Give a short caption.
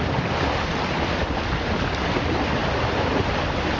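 Steady rush of water along a sailboat's hull as its bow cuts through the sea under motor, with wind on the microphone.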